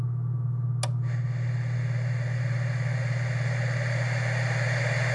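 Vintage television switching on: a click about a second in, then a hiss of static that grows louder, over a steady low hum.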